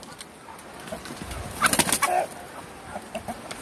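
Chickens clucking, with a louder burst of squawks and scuffling about halfway through as the hens squabble over a rat.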